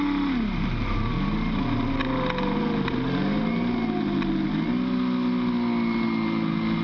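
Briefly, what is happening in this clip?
MV Agusta F3 800's three-cylinder engine heard onboard at full throttle, climbing through the gears with quick upshifts and holding high revs.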